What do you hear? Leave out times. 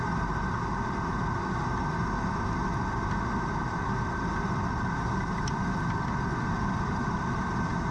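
A steady mechanical drone heard underwater, with a constant whine running through it and a few faint ticks.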